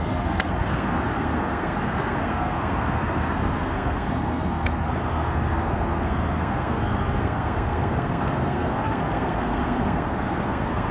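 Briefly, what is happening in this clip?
Songbirds chirping in many short, high calls over a steady low background rumble.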